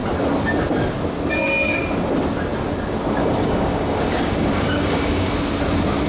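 Running sound inside KuMoHa 115-1005, a 115 series 1000 subseries electric train under way: a steady rumble with a low hum, a couple of rail-joint clacks, and a brief high wheel squeal about one and a half seconds in.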